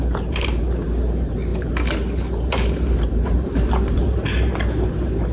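A person chewing gummy candy close to the microphone, with irregular small clicks and mouth noises over a steady low hum.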